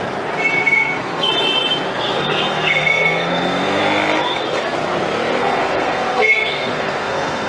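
Busy street ambience: road traffic running steadily, with passers-by talking. Several short high-pitched tones sound over it, about four in all.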